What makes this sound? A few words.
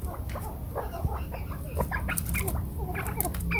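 chukar partridge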